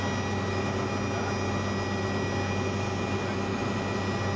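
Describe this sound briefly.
Helicopter engine and rotor heard from inside the cabin.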